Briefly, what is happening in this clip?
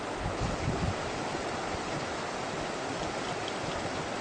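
Mountain creek water rushing over rocks and spilling through a beaver dam.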